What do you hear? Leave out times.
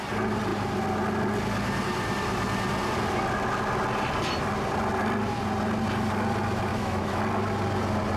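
Heavy diesel engines of a stuck Tatra trial truck and the excavator towing it out on a strap, working under load.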